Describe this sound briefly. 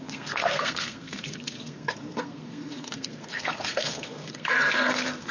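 Water splashing and trickling as small fish are washed by hand on a wet stone slab, with water poured over them from a steel bowl. Short irregular splashes and wet slaps come throughout.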